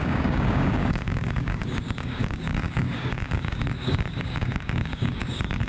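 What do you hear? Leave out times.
Long strings of firecrackers going off in a continuous dense crackle.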